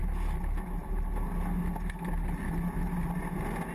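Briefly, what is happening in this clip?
Land Rover V8 safari racer's engine running hard under load across rough ground, heard from inside the car, its revs rising and falling again and again with throttle and gear changes.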